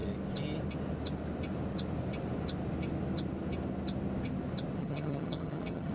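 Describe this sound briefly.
Inside a truck cab.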